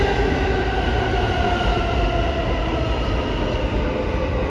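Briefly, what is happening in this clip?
R160A subway train pulling into the station and running along the platform: a steady rail rumble with its traction motors whining in several tones that slowly fall in pitch as the train slows.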